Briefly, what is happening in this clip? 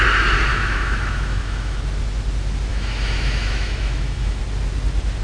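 A man's slow, audible breaths during a seated forward fold.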